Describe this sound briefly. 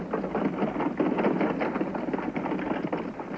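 A two-horse covered wagon rolling away over a dirt yard.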